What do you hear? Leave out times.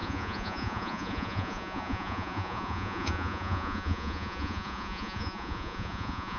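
Extra 330 aerobatic propeller plane's engine droning in the distance.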